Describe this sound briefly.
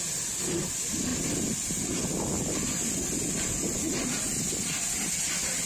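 Pt47 steam locomotive standing at a platform, hissing steam steadily.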